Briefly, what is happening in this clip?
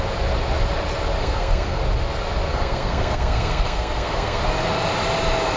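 An 8x8 trial truck's diesel engine labouring under load as it climbs a sandy mound, its pitch wavering with the throttle.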